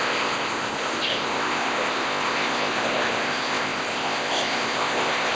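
Steady, faint outdoor background noise: an even hiss that grows slightly louder toward the end.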